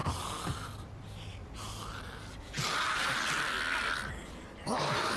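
Harsh, raspy gasping breaths of a zombie: a few short gasps at first, then a long rasping exhale about two and a half seconds in and another near the end.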